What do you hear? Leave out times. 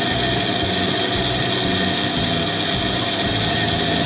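Pégas fine-cut band saw running with a steady high whine as its narrow blade cuts through a small block of wood.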